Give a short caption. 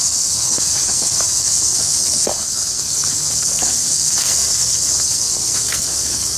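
A steady, high-pitched chorus of insects, with several people's footsteps scuffing and crunching through leaf litter and undergrowth as irregular clicks.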